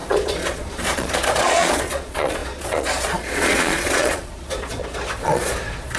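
Several short bursts of rubbing and rustling, the loudest a little under two seconds in, as the gait belt and leg-brace fittings at the hip are handled.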